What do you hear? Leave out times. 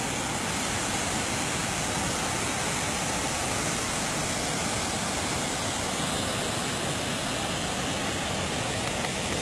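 Water rushing out through a dam's sluice gate, a steady unbroken rushing noise.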